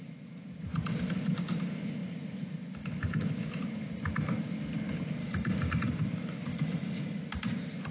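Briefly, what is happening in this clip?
Typing on a computer keyboard: short runs of quick keystrokes with pauses between them.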